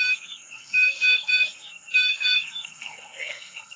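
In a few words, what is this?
patient monitor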